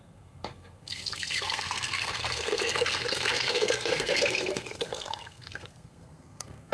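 Cooled mint syrup (boiled mint leaves, sugar and water) poured into a plastic blender jar, a splashing pour lasting about four and a half seconds. Just before the end a much louder steady sound starts abruptly.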